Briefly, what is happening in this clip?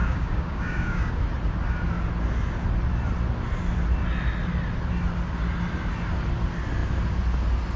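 City street ambience.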